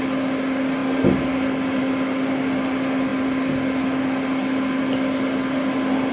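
Steady electrical-sounding hum with a low even hiss, and a single soft knock about half a second in.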